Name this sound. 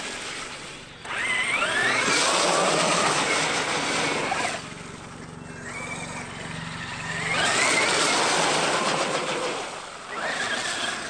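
RC truck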